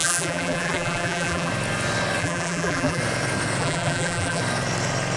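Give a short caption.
Engines running: a low engine rumble first.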